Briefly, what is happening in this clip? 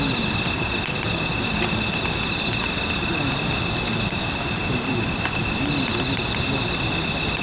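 Wood fire in a metal fire basket crackling.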